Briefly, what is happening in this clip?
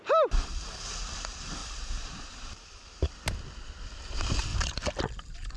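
Water sloshing and gurgling around a camera held underwater, heard muffled with a steady low rumble and scattered small splashes, as a freediver swims and dives.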